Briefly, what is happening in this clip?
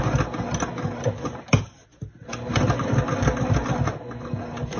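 Domestic electric sewing machine stitching at a steady fast rate, topstitching around the edges of a fabric strap. It runs in four stretches separated by three short stops.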